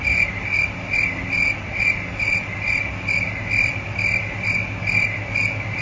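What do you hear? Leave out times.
A cricket chirping in a quick, even rhythm, over a faint low steady hum.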